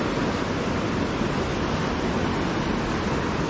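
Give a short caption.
Ocean surf breaking on a sandy beach, a loud steady rush of waves.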